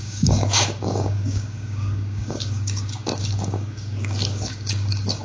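Soft, scattered smacking and clicking mouth sounds, the loudest a little under half a second in, over a steady low hum.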